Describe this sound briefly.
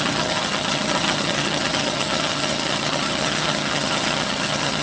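Small petrol engine of a portable soil drilling rig running steadily under a drilling load, its pitch and loudness even throughout.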